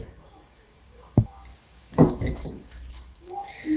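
Soft, wet squishing of hands rubbing an oily spice marinade onto a boneless fish fillet in a glass bowl, in a few short bouts, with one sharp tap about one and a half seconds in.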